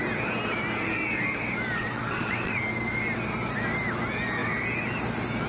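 A crowd of children shrieking, many high voices overlapping, over the steady hiss of fire-hose water spray raining down on them.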